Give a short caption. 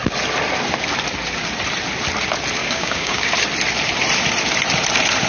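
A large flock of rams walking on a gravel road: the shuffle and many small clicks of hooves on gravel.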